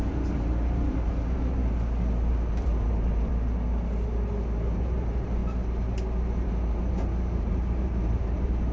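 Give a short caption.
Tobu 10030 series electric train slowing down: its traction motor and gear whine falls steadily in pitch, with a couple of sharp clicks along the way.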